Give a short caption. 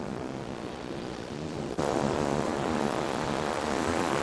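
Ocean surf breaking and washing up a sandy beach, with wind buffeting the microphone.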